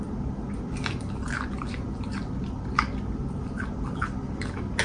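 A person chewing fried food with their mouth close to the microphone: small wet clicks and smacks, with a sharper click about three seconds in and another near the end, over a low steady hum.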